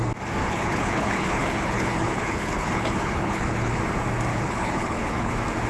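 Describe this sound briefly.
Ural truck's engine running steadily under way, with a strong low drone and rattle from its open passenger body.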